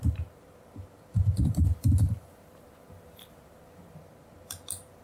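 Computer keyboard typing in two short runs of keystrokes, then two or three sharp clicks near the end, a mouse button clicking.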